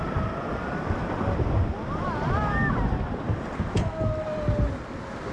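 River rapids rushing around an inflatable raft, with wind buffeting the microphone, as a steady rush of water noise. Rafters' voices cut in now and then with drawn-out calls that waver up and down in pitch.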